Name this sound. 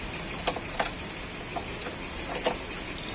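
gear lever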